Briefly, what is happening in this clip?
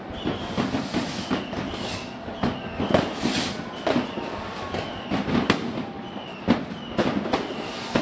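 Fireworks: many aerial shells and firecrackers going off at once, irregular sharp bangs over a continuous crackle.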